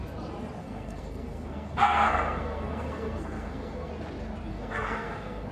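A dog barking twice: a louder bark about two seconds in and a shorter, fainter one near the end, over steady background noise.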